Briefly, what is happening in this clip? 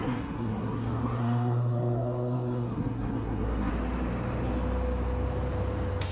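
Rollback tow truck running with its hydraulic winch engaged, a steady hum, while it winches a trailer up the tilted steel bed.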